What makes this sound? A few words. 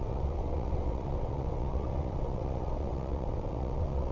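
fishing reel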